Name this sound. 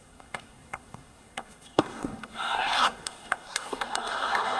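table tennis ball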